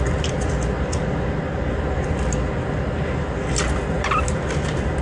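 Budgerigars moving and pecking about a perch and seed tray: scattered light clicks and taps, with a brief soft chirp about three and a half seconds in, over a steady low hum.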